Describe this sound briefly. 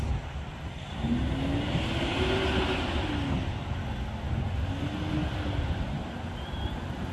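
Aerobatic plane's engine heard from the ground.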